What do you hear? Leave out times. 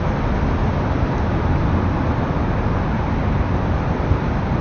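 Steady background rumble of traffic noise, even throughout, with no single event standing out.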